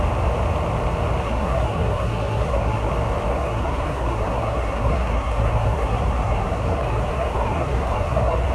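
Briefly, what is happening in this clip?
A steady mechanical hum with a low rumble, like an engine or motor running without change.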